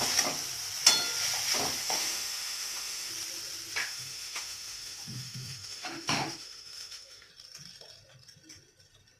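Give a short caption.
Noodles sizzling as they are stir-fried in an aluminium wok on a gas stove, with a spatula scraping and knocking against the pan now and then.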